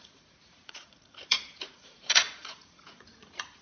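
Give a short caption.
Crisp crunching of raw vegetables being bitten, chewed and cut.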